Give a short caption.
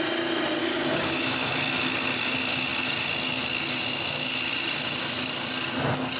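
Wood lathe running while a hand-held turning tool cuts a spinning walnut block into a finial: a steady scraping hiss of the tool on the wood over the lathe's hum, its tone shifting abruptly several times.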